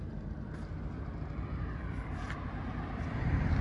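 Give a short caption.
2012 Ford F-150's 5.0L Coyote V8 through a straight-piped dual exhaust, no mufflers, after the factory converters and Y-pipe.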